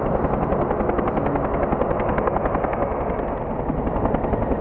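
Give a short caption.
Bell 212 helicopter flying close by: the steady, rapid beat of its two-bladed main rotor over the running of its Pratt & Whitney Canada PT6T-3 twin turboshaft engines.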